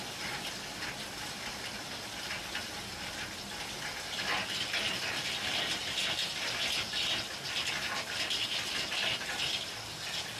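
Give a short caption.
Steady rain falling on flat rooftops, a hiss of drops.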